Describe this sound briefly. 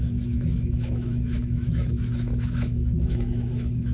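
UNO playing cards being sorted through by hand.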